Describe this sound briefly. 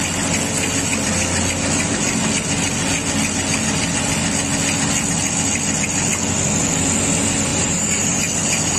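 Mobile rail flash butt welding plant running steadily through a weld cycle as the rail ends are flashed: a loud, unbroken machine drone with a low hum.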